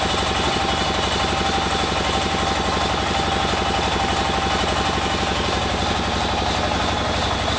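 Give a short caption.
Sawmill band saw running steadily while sawing through a rain tree log.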